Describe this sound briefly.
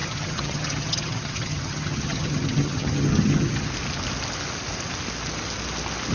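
Heavy rain falling steadily, with several deep rumbles of thunder.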